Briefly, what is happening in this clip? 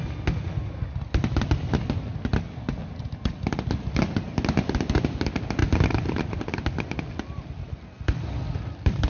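Aerial fireworks.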